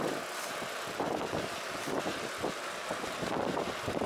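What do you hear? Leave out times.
Road traffic with wind buffeting the microphone, making many short rough knocks.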